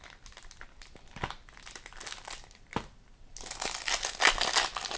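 Foil wrapper of a hockey card pack crinkling as it is handled and torn open, with scattered crackles at first that turn denser and louder past the middle.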